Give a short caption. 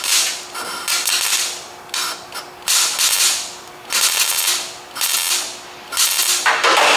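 Fast, even hammer-on-dolly tapping on thin automotive sheet steel.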